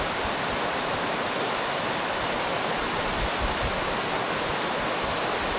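Steady rush of a river running over stones, with a few brief wind buffets on the microphone a little after the middle.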